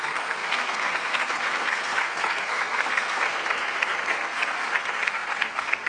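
Theatre audience applauding: many hands clapping together in a dense, steady patter.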